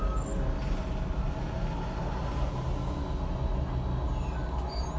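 Steady low rumble of the Millennium Falcon cockpit simulator, its ship-engine effects running with a faint hum over the top.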